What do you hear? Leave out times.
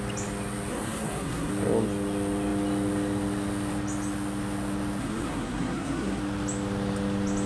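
Steady, even-pitched machine hum that holds unchanged throughout, with a few short, faint high chirps over it.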